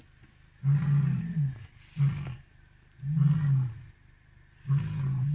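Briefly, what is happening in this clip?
Male lion roaring: five deep calls with short gaps.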